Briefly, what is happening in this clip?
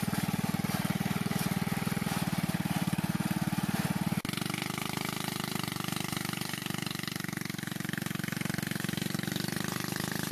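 Go-kart's small single-cylinder engine running while it pulls branches with a tow strap.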